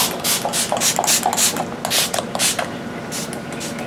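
Pump-mist bottle of makeup setting spray spritzed onto the face about a dozen times in quick succession, each a short hiss, the last ones near the end.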